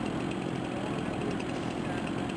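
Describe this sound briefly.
Engine and hydraulics of a truck-mounted knuckleboom log loader running steadily under load as it swings and lowers a heavy log onto the truck.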